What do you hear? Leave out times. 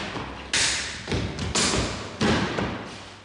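Japanese sword test-cutting.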